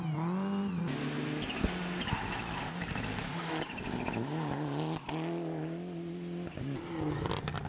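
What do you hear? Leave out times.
Rally cars being driven flat out past the spectator one after another. Their engines rev hard, and the pitch climbs and drops sharply with each gear change and lift, with tyre noise in the corners.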